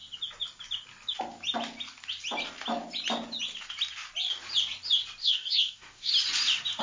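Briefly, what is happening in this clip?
Mother hen clucking in low, repeated calls, the food call with which a hen teaches her newly hatched chicks to eat. Over the clucks the chicks keep up a constant high peeping.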